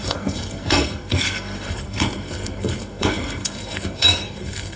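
Metal spoon clinking and scraping against a ceramic bowl while mashing a soft ricotta, Parmesan and minced meat filling: about five sharp clinks, roughly a second apart, with soft scraping between them.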